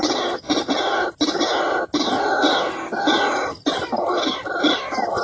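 White-breasted waterhens calling: a loud, continuous run of rapidly repeated harsh notes, broken by a few brief pauses.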